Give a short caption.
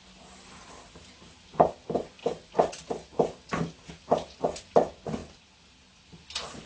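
Metal spoon stirring bread dough in a stainless steel bowl.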